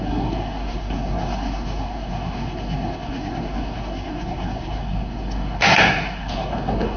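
A sudden loud knock with a short rushing tail about five and a half seconds in, followed by a lighter click, over a steady low hum.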